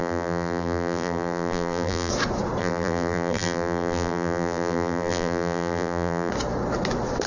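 Tarot cards being handled: cards sliding and rubbing against each other as one is set down and the next pulled from the deck. There is a sharp click about three and a half seconds in and a louder snap near the end.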